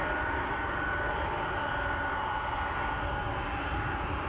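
Jet airliner engines running loud and steady: a dense rushing noise with high whining tones that drift slightly down in pitch.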